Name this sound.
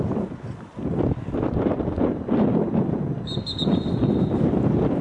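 whistle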